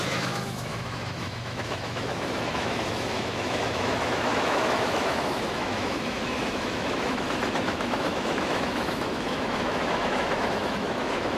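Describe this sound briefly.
Diesel-hauled freight train's cars rolling past.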